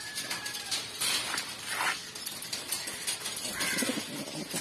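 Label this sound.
pigeon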